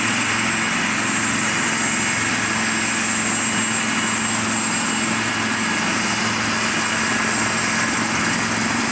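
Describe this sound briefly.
AW159 Wildcat helicopter running on the ground with its rotor turning during a rotors-running fast refuel. Its turbines give a steady high whine over the beat of the rotor.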